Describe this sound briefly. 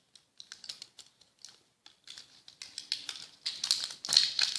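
Hands handling and prying open a clear plastic surprise-egg capsule.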